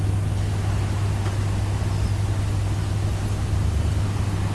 Patmos, Vagia, Griechenland - Morgenstimmung
Morgenstimmung in einem Talkessel, offen gegen das Meer.
Juni 2002 05:00 Uhr